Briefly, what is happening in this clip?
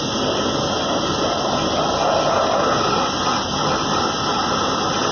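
Gas welding torch flame hissing steadily as it heats the seam of a brass pot.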